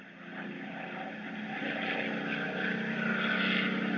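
Propeller aircraft engine droning at a steady pitch, growing steadily louder as it approaches.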